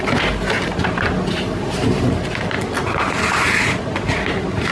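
A sheet of paper being folded and creased by hand: scattered soft crinkles and taps, with a longer rustle of paper sliding under the hands about halfway through.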